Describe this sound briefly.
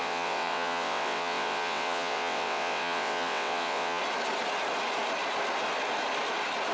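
Long-distance passenger train's coaches passing close at speed: a steady loud rush of wheels on the rails, with clicks as the wheels cross the rail joints.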